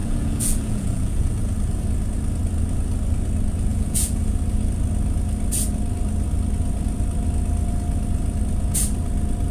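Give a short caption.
A TCV Karat city bus's engine running under way, heard from inside the passenger cabin.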